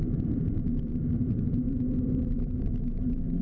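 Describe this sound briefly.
Car engine heard from inside the cabin during hard track driving, its pitch climbing under acceleration and dropping back again and again, over steady road and wind noise.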